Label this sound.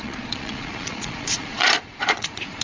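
alarm padlock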